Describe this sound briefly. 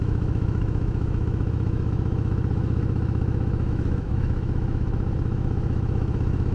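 1988 Harley-Davidson Heritage Softail's Evolution V-twin engine running steadily at cruising speed with a sidecar attached; the engine pitch holds even.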